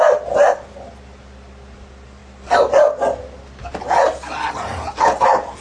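Large dog barking protectively in short sharp barks, in clusters of two or three repeated several times with brief pauses between.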